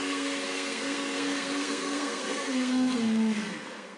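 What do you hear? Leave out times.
Countertop blender motor running steadily, blending bananas, avocado, wild herbs and a little water into a smoothie.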